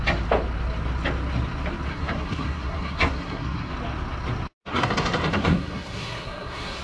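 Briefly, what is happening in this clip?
Heavily loaded Ashok Leyland 12-wheel lorry's diesel engine running at low revs.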